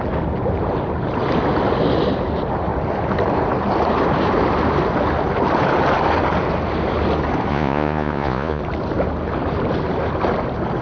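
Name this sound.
wind and water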